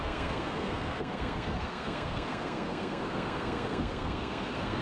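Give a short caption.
Fast river water rushing and splashing around a wildwater racing kayak running rapids, with wind buffeting the microphone.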